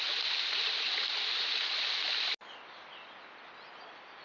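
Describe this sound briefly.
Hail shower.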